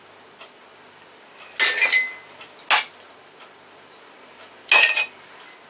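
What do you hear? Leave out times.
Metal kitchen tongs clinking against a stainless-steel pot while lifting fried onion out into jars.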